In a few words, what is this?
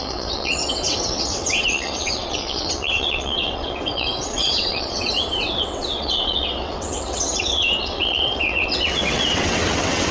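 river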